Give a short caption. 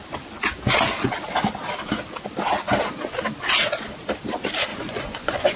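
Leather and thread rustling and scratching as a stitched leather pouch is handled and folded.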